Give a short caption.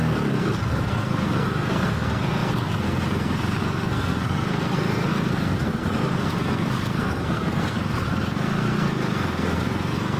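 Motorcycle engine running steadily as the bike is ridden slowly along a muddy dirt trail.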